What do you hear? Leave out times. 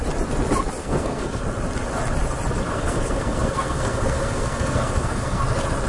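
TVS Apache RTR 160's single-cylinder engine running steadily at low speed while riding over a rough, broken stone-slab dirt track, mixed with a constant road rumble.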